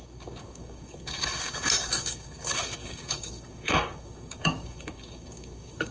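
Lettuce and perilla leaves rustling as they are handled, with a few sharp clicks of wooden chopsticks and dishes at the table, the loudest about four seconds in.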